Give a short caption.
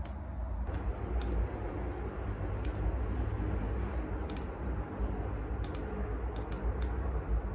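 Occasional keystrokes on a white low-profile computer keyboard, sharp clicks at irregular intervals, several in quick pairs. A steady low hum sits underneath.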